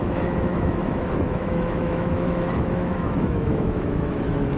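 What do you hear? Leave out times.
Snowmobile engine running at trail speed.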